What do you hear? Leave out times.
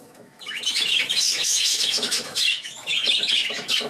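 Budgerigars chattering and warbling.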